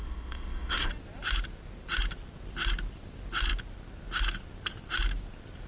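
An airsoft rifle firing single shots, seven sharp cracks a little under a second apart, with a fainter click between the last two.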